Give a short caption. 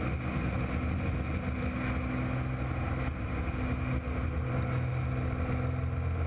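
Slick 540 aerobatic plane's piston engine and propeller heard from inside the cockpit, running loud and steady through aerobatic manoeuvres, the drone swelling and easing a little without changing pitch much.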